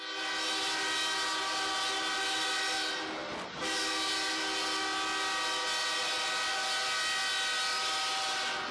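Locomotive air horn sounding for a road level crossing, heard loud from inside the cab: two long blasts, the first about three and a half seconds, then after a brief dip a second of about five seconds.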